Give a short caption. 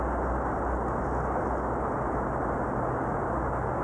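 Steady rushing noise of sea surf and wind, with a deep rumble underneath that swells gently now and then.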